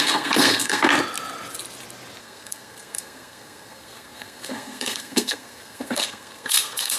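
Small sharp clicks and light knocks from handling a Master Lock Speed Dial directional padlock and a pen on a paper sheet, in two clusters with a quiet stretch between.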